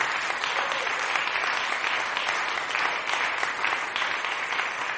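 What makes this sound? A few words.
applause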